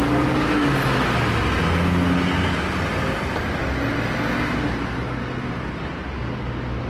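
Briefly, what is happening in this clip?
Car engine and road noise heard from inside a moving car in city traffic.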